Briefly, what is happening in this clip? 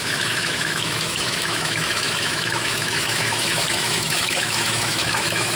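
Water rushing and splashing through a miniature model toilet bowl under an overpowered flush, pouring out into the sink below.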